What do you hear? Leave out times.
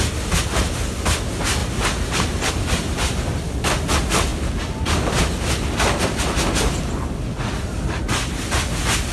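A brush tapping the underside of a fabric portable-garage roof from inside, in quick runs of knocks with short pauses between them, knocking the snow loose so that it slides off the canvas.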